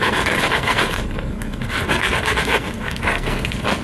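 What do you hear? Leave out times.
Plastic snack pack of biscuit sticks crinkling in stretches as it is handled and worked open, with a few sharp clicks, three in all.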